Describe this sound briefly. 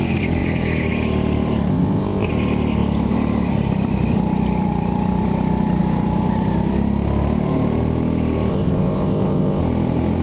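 Racing go-kart's engine heard from onboard, running continuously with its pitch rising and falling as it accelerates and eases through the corners.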